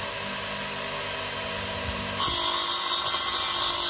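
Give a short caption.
DeWalt radial arm saw running.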